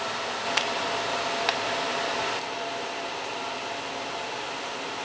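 Steady hum and hiss of a fiber laser welding station, with two sharp snaps about a second apart from single laser pulses striking the workpiece. The upper part of the hiss drops away about two and a half seconds in.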